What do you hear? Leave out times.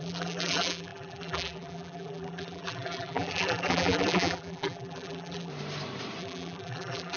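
Clicks, knocks and rattles of a cordless impact wrench's housing and internal parts being handled as the tool is taken apart, with a couple of longer, noisier stretches of handling.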